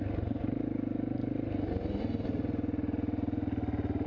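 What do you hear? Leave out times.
Yamaha dirt bike's engine running close to the microphone while riding a trail, its note shifting a little with the throttle. Scattered rattles and knocks come from the bike over rough ground.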